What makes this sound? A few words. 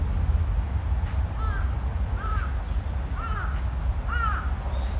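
crow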